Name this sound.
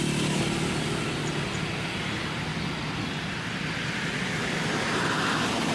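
jet engine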